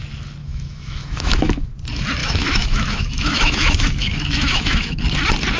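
A single sharp knock about one and a half seconds in, then irregular scraping and rustling handling noise from a baitcasting rod and reel being worked by hand close to the microphone.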